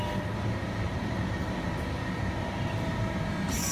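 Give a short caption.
Steady mechanical hum of factory machinery.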